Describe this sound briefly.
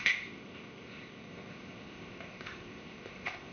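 Sharp plastic clicks and snaps from the cap of a small cooking-oil bottle being worked open by hand.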